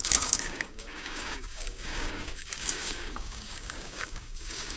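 Irregular scraping and rustling as a climber's hands and shoes shift over the rock and through dry leaves and twigs, with a sharper scrape about a third of a second in.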